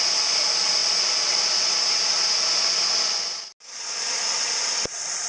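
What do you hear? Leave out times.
Homemade propane jet engine built from a T3/T4 turbocharger running steadily.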